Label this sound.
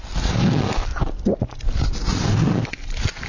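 ice chewing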